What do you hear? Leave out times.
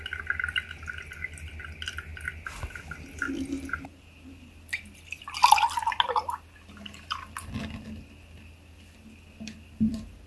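Brewed coffee dripping through a paper pour-over filter into a glass coffee server, a steady patter of small drips and bubbling grounds.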